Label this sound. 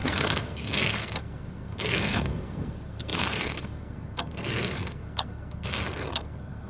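scraping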